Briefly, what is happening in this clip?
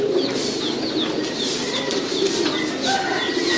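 A loft of caged pigeons cooing as a continuous low murmur.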